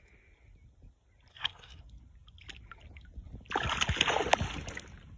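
Hooked lake trout thrashing at the surface beside a canoe, splashing water: a short splash about one and a half seconds in, then a louder burst of splashing lasting about a second and a half.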